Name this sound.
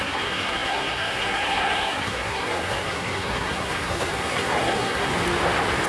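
train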